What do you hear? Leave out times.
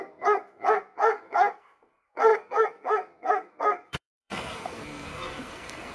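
A run of separate animal-call clips cut together.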